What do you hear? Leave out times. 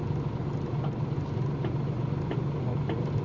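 Nissan Diesel KL-UA452MAN city bus's diesel engine.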